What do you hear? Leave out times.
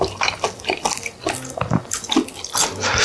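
Close-up chewing and biting of steamed and braised stingray with rice: wet mouth sounds and many small clicks and crunches.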